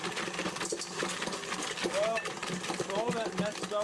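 KitchenAid stand mixer running with a steady motor hum, its beater churning paper and broken bits of school supplies so that hard pieces clatter and clink continuously against the steel bowl.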